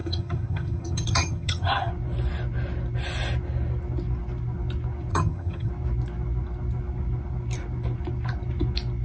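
Eating from a glass bowl with a metal fork: scattered sharp clicks of the fork against the glass, the loudest about a second in, with soft chewing between, over a steady low hum.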